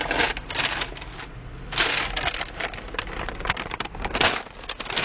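Brown paper takeout bag rustling and crinkling as it is handled, in irregular bursts, over a steady low hum.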